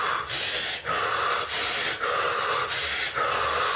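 A man breathing hard and fast through the mouth, quick breaths in and out following each other without a pause, about three full breaths. It imitates the rapid breathing that a cold shower sets off as the body tries to warm itself.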